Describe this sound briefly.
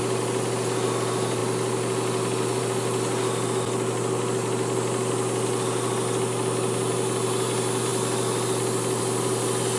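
Airbrush compressor running with a steady hum.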